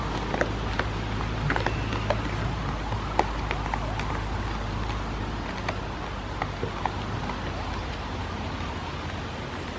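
Goats moving on rocks and dry leaves: scattered light clicks and rustles, thickest in the first few seconds and thinning out later, over a steady low outdoor rumble.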